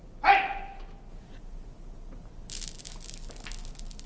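A single short, high-pitched cry about half a second in, like a yelp. Near the end, Skittles clatter and tick as they scatter and bounce across a hard polished concrete floor.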